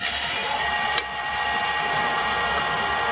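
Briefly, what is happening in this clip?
Metal lathe running with a steady whine while an M40x1.5 thread is screw-cut.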